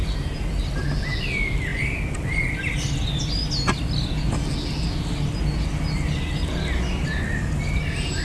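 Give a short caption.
Birds chirping, with many short calls, over a steady low outdoor rumble.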